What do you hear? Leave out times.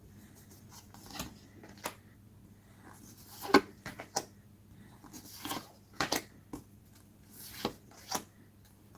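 Paper postcards being handled and flipped one at a time.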